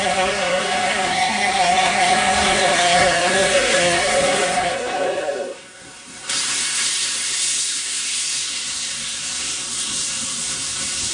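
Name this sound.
steam train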